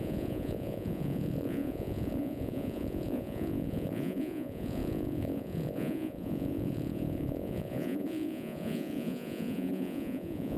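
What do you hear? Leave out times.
Motocross bike's engine, recorded on board at race pace, its pitch climbing and dropping again and again as the throttle is opened and closed and the gears are changed.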